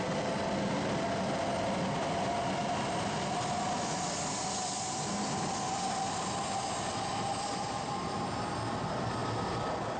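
E6 series Shinkansen cars of a coupled E5+E6 train running along the platform: a steady rush of wheels and air with a faint motor whine climbing slowly in pitch. It fades out at the very end.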